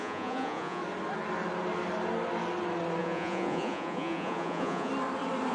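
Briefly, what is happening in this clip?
Several four-cylinder dirt-track stock cars racing together, their engines running hard with overlapping notes that rise and fall as they work around the oval.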